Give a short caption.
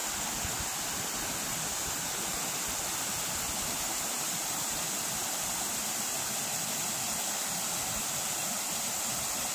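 Shallow mountain creek rushing over rocks in small cascades: a steady, even rush of water.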